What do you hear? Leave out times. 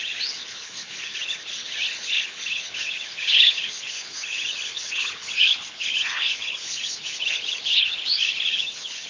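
Dense chorus of wild birds: many short, high chirps and calls overlapping, with occasional quick upward-sweeping notes, going on without a break.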